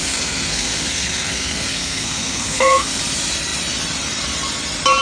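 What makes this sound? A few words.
metal pieces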